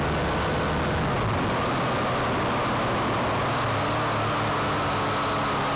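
X183 quadcopter's motors and propellers whirring loudly, heard through its onboard camera: a steady dense hiss with a whine that wavers slightly in pitch as the drone flies.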